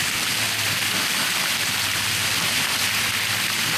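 A steady hiss with a low hum under it.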